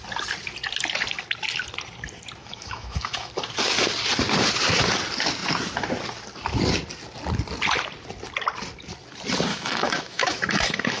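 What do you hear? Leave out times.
Shallow water sloshing and splashing among sedge and reeds as litter is fished out, mixed with the crinkle of a plastic carrier bag. It comes in uneven stretches.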